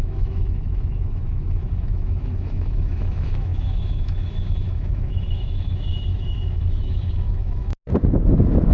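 Steady low engine and road rumble heard from inside a moving car, with faint high tones in the middle. Near the end the sound drops out for an instant and comes back as a louder rumble.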